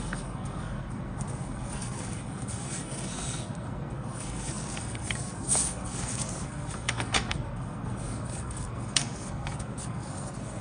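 Paper instruction sheet rustling and crinkling in a few short bursts as it is handled and shifted, over a steady low background hum.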